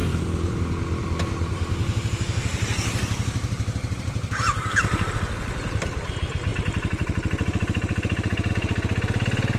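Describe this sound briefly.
Motorcycle engine running while riding, with a steady low pulse.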